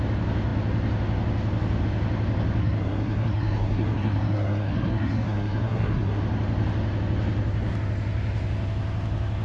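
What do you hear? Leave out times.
Diesel-hauled heritage passenger train running, heard from an open carriage window: a steady low rumble of the locomotive and the wheels on the track, with air rushing past.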